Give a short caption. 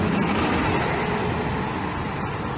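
Two coupled Newag Impuls electric multiple units departing and running past, wheels rumbling on the rails with an electric whine that rises slightly in pitch as they gather speed.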